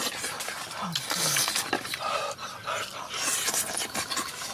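A person eating noisily: scattered short chewing and lip-smacking clicks, breaths, and a couple of brief low falling hums about a second in.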